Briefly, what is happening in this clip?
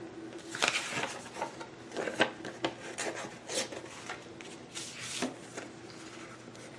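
Paper sticker sheets and planner pages being handled: irregular rustling, crinkles and light clicks as stickers are picked up and placed.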